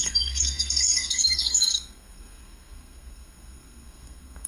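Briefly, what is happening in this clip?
Small birds chirping and twittering in a dense, continuous high-pitched chorus over a low steady hum.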